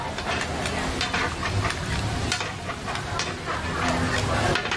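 Metal spatula and ladle scraping and clanking against a large flat frying pan as noodles and bean sprouts are stir-fried, with a steady sizzle underneath. Sharp clanks come about once a second.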